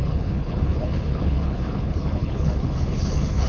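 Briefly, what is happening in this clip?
Inside a moving DR1AM diesel multiple unit: the steady low rumble of the diesel and the wheels running on the rails.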